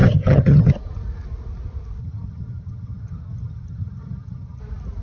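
About a second and a half of loud rustling and crackling noise, then honeybees humming steadily around a hive entrance.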